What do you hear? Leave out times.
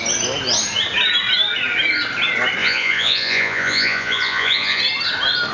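White-rumped shama (murai batu) singing without a break: a dense, varied run of loud whistles, chirps and fast trills, with a level high trill returning several times, over other songbirds.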